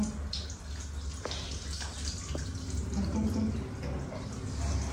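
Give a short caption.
Water from a handheld shower head running and dripping onto a small monkey's hand and the tiled floor, with a few light clicks, over a steady low hum.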